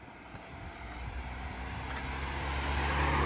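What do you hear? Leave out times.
A motor vehicle driving past close by.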